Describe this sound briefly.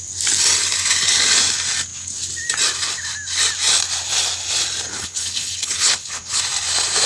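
Long-handled metal digging bar chopping and scraping into dry soil around a cassava root, with irregular crunching strokes.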